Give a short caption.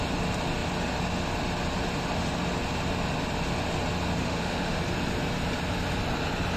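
Steady noise of a light rail car on Mexico City's Tren Ligero, with a constant low hum and no change in pitch or loudness.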